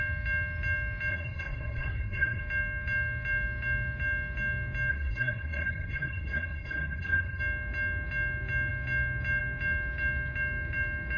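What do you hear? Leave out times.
Railway level crossing warning bell ringing steadily without a break, a bright, high-pitched ring, over a low rumble.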